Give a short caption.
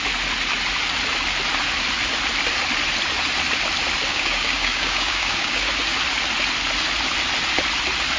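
A thin stream of water running and splashing down the sloping concrete face of a dam: a steady rushing trickle.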